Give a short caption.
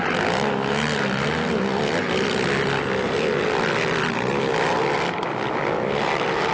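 Several racing quad ATV engines revving hard, their pitches overlapping and rising and falling without a break as the quads accelerate and shift around the track.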